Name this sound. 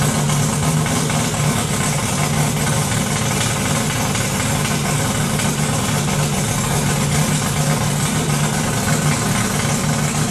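car engine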